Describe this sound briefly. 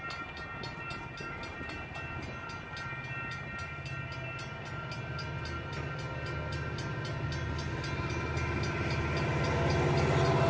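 Railroad crossing bell, a mechanical gong, clanging rapidly and steadily while the crossing is activated and the gates are down.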